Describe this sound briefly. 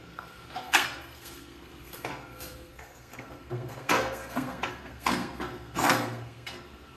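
Irregular plastic clicks and taps from a toilet tank's plastic flush valve and its seal being handled and reassembled, one to a few at a time with gaps between.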